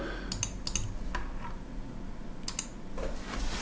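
A few faint computer mouse clicks over near silence: room tone.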